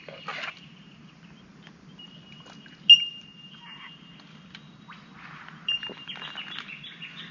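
Clinks of a utensil against a small metal camping pot, the loudest about two and a half seconds in, several ringing on briefly, with birds calling.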